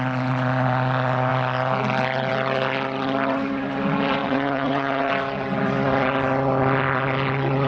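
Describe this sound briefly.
Pulse-jet engine of an RC delta-wing jet model flying past at full power, a loud, steady buzzing drone.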